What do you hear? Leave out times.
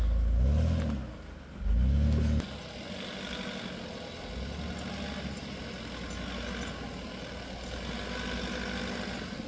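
Off-road SUV engines running at low speed as the vehicles crawl along a rough dirt track, with a few sharp knocks.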